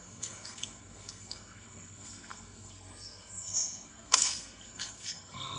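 Outdoor woodland ambience: a steady high insect whine under scattered light clicks, with one sharp click a little past halfway and a short chirp near the end.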